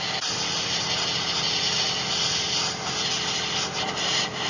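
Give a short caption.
Budget airbrush spraying weathering paint onto a model wagon's underframe.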